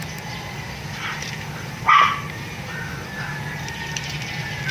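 A Shih Tzu gives a single short, high cry about two seconds in, over a steady low background hum.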